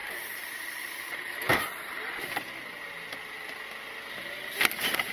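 Automated side-loader garbage truck running its hydraulic arm to lift and tip a trash cart: a steady engine-and-hydraulic noise with a thin high whine, a sharp knock about one and a half seconds in, and a burst of knocks and clatter near the end as the cart is shaken out over the hopper.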